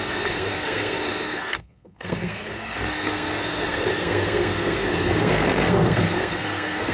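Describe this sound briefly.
Cordless drill boring holes in a PVC pipe cap with a 5/16-inch bit.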